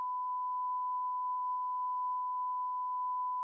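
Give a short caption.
Steady 1 kHz line-up test tone played with colour bars: a single pure, unbroken beep held at one pitch.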